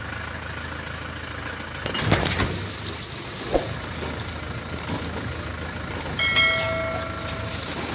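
Safari jeep's engine running at low revs under a noisy rumble, with a few sharp knocks. About six and a half seconds in, a steady pitched tone with overtones sounds for about a second.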